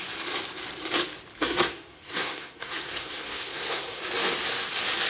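Clear plastic wrap crinkling and crackling as it is pulled off a metal planter pot by hand, getting a little louder near the end.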